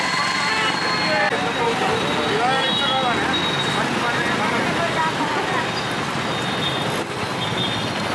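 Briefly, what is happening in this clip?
Street traffic noise, a steady hum of passing vehicles, with indistinct voices of people nearby.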